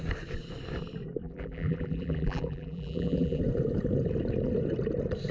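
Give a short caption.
Scuba diver breathing through a regulator under water: a hiss on each breath in and a rumbling, gurgling rush of exhaled bubbles, about three breaths.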